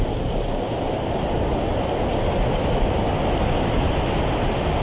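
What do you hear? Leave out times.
Steady rushing noise of wind in the pine trees and across the microphone, swelling and easing a little.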